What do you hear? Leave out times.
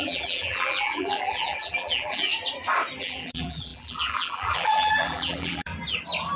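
Chickens clucking and a rooster crowing, over a constant stream of rapid high-pitched chirping.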